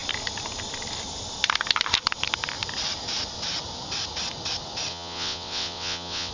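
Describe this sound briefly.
Aerosol spray-paint can spraying through a stencil. It gives a couple of longer hisses.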